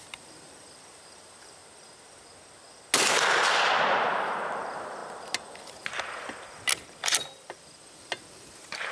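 A single shot from a Savage 220 20-gauge bolt-action slug gun about three seconds in: a sudden loud report that rings on and fades over two to three seconds. Several sharp clicks follow later.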